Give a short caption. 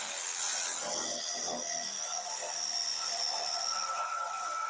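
Electric jigsaw blade sawing through the sheet-metal floor of a pickup truck bed, running steadily.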